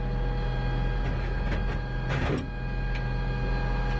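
Steady hum of the M109 Paladin howitzer's running machinery heard inside the turret, with a few sharp metallic knocks and a louder clatter about two and a half seconds in as the crew handles the breech and ammunition.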